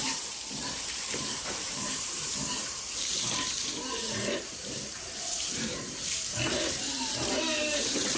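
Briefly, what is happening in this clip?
Water from a hose running and splashing steadily, with pigs grunting now and then.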